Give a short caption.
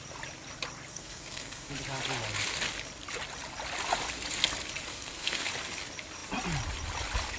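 Muddy water sloshing and splashing, with plant stems and leaves rustling, as people wade and grope by hand through a pond thick with water hyacinth.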